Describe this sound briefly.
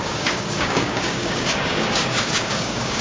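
Hands kneading dough on a floured wooden tabletop: faint, irregular pats, presses and scuffs.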